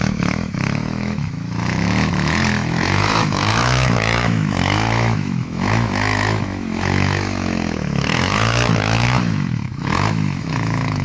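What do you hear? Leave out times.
Pit bike's small single-cylinder engine revving up and down over and over while doing donuts on snow.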